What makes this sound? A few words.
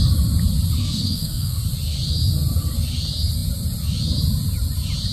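insects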